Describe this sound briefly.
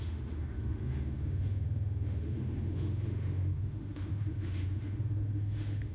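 A steady low rumble throughout.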